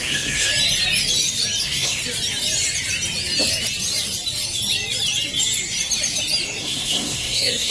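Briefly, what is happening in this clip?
Many caged Oriental magpie-robins (kacer) singing at once in a contest, a dense, continuous chorus of high, rapid chirps and trills. A few short, level whistle notes stand out from it several times.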